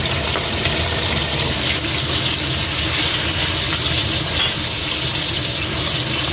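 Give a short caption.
Pork chops sizzling steadily in hot oil in a wok.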